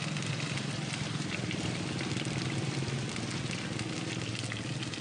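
Chive cakes frying in oil in a large flat pan: a steady crackling sizzle of many fine pops, over a low steady drone.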